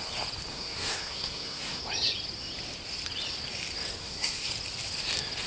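Steady high-pitched insect chorus, with faint swishing of footsteps pushing through tall weeds and grass.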